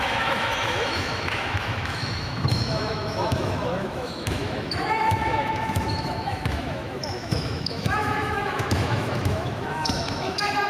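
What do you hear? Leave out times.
Basketball being played on a wooden sports-hall court: the ball bouncing, shoes squeaking and players shouting, all echoing in the large hall.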